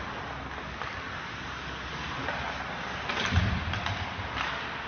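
Ice hockey play in an indoor rink: a steady hiss of skates on the ice and arena ambience, with a quick cluster of sharp knocks from sticks and puck about three and a half seconds in and another single knock about a second later.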